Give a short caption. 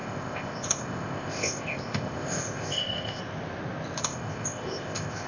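Computer mouse clicks.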